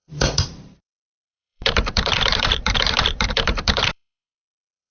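Computer keyboard typing: a quick run of keystrokes lasting a little over two seconds. It is preceded by two sharp clicks in quick succession.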